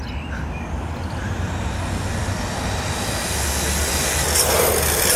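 Small electric RC car running on gritty asphalt, its motor and tyre noise growing louder over the second half as it comes close, over a steady low rumble.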